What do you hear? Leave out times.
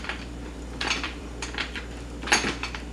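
Tongue-and-groove pliers gripping and turning a Teflon-taped brass compression fitting on a plastic inline refrigerator water filter, tightening it down to stop a leak.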